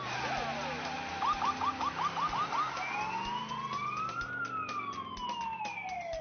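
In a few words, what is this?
police siren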